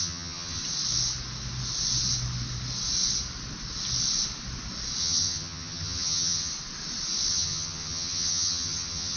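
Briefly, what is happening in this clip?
A chorus of summer insects singing.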